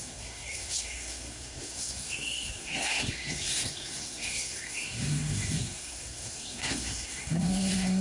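Small birds chirping faintly, with a few light clicks. Near the end a louder, steady low-pitched call or hum holds for about a second.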